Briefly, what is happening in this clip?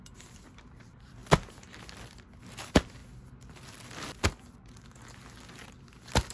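Plastic mailer bag and clear plastic garment bags crinkling and rustling as they are handled and opened, with scattered sharp crackles.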